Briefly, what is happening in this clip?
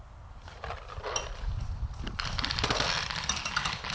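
Paintball markers firing.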